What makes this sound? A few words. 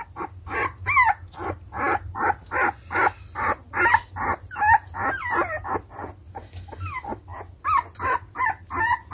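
puppy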